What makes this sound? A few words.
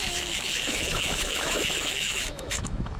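fishing reel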